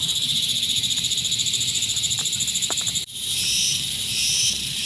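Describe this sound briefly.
Evening chorus of insects: many shrill, steady trills layered high up, with frogs calling.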